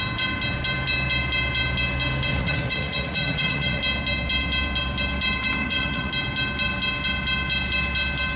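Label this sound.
crossing bell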